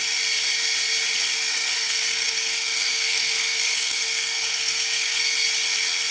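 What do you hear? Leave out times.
Pillar drill running steadily with a constant whine while drilling 3.5 mm pilot holes in sheet metal.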